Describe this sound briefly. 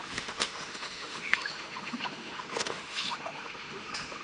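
Shallow stream water trickling.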